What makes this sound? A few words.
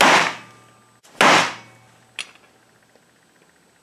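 mallet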